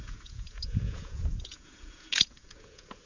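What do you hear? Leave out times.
Via ferrata lanyard carabiners (Edelrid Cable Kit Lite) clinking against each other and the steel cable.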